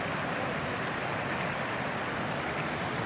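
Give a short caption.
Selkefall, a small waterfall cascading over stepped rock ledges into a pool: a steady rush of falling water.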